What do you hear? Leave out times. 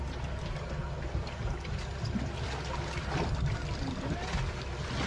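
Steady low rumble of a fishing boat at sea, with water noise and scattered small knocks and clicks.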